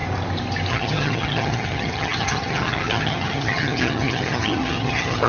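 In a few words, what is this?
running water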